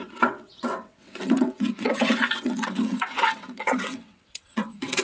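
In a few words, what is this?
charcoal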